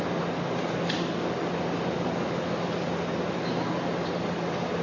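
Steady hum and whoosh of a stationary electric train's rooftop air-conditioning unit and onboard equipment running, with a constant low drone. A brief tick about a second in.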